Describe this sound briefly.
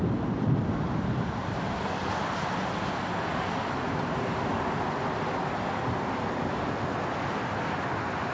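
A 2011 Ford F-250's 6.2-litre V8 idles steadily.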